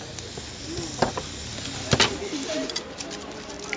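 Crackling and sizzling from a wood cooking fire, with two sharp cracks, about one and two seconds in.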